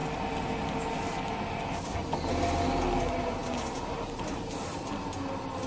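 Ikarus 415 city bus's DAF LT 160L six-cylinder diesel engine and ZF 4HP 500 automatic gearbox running, with a steady whine alongside the diesel note. The sound swells louder about two and a half seconds in, then eases back.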